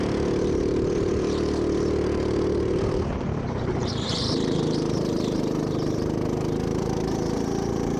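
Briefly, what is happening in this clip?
Racing go-kart's small engine running hard at high revs, its pitch dipping briefly several times as the throttle is lifted for corners and climbing straight back up under acceleration.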